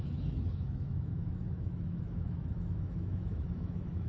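Armoured military vehicles driving on a road, giving a steady low engine and road rumble.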